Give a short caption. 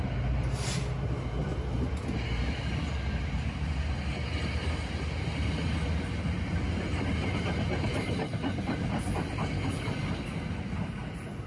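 New Jersey Transit commuter train running past the platform and pulling away: a steady rumble of wheels on rail.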